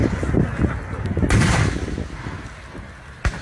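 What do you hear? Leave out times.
Aerial firework shells bursting overhead.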